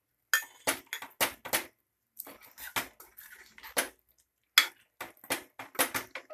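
Steel ladle stirring chicken gravy in an aluminium pressure cooker, clinking and scraping against the pot in a quick string of strokes with short pauses.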